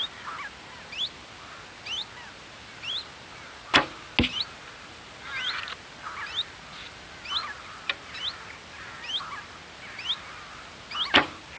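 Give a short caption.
Three arrows shot from a 40 lb Bearpaw Slick Stick traditional bow.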